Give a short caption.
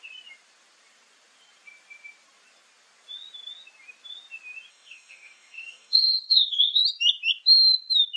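Oriental magpie-robin singing: soft, varied whistles and chirps.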